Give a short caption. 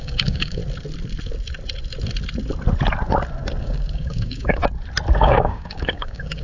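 Underwater camera audio in shallow reef water: muffled sloshing and gurgling of the wave surge, with scattered short clicks and crackles.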